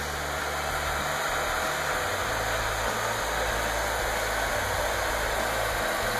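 Chevrolet Astro van engine idling steadily, with the hood up.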